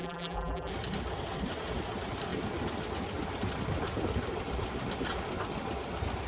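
An engine running steadily at idle with a fast, even clatter, and a few light clicks over it.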